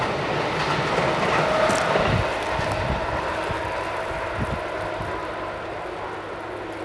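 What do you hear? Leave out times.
A JR 211 series electric multiple-unit train passing close by on the rails.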